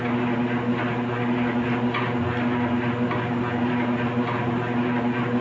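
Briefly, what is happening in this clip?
A steady low hum runs throughout, with faint, irregular scratchy ticks of a screwdriver turning a screw into a plastic toy gun's handguard.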